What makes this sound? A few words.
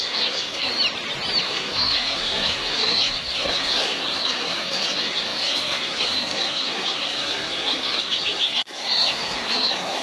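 chick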